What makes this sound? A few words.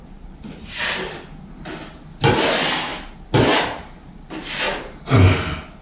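taping knife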